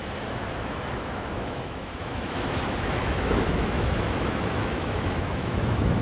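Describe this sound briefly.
Ocean surf breaking on a beach, a continuous rushing roar with wind buffeting the microphone.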